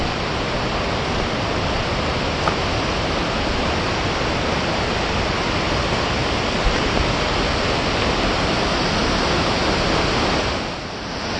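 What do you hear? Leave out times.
Steady rush of a mountain torrent, water falling and running over rocks.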